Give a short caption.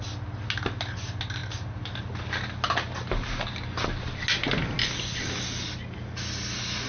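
Aerosol spray paint can hissing in a run of short bursts.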